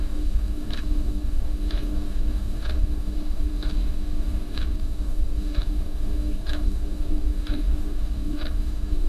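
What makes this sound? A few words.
clock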